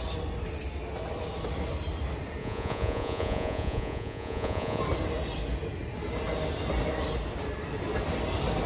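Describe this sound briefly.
Autorack freight cars rolling past: a steady rumble and clatter of steel wheels on the rails, with a faint wheel squeal and a few louder clanks.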